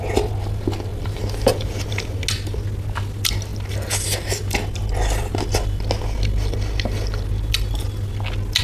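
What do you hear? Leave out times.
Close-miked mouth sounds of someone chewing soft, wet spicy pea curry and samosa.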